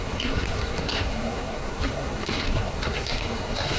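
Computer keyboard keystrokes: two short runs of key clicks, one in the first second and another from about two and a half seconds in.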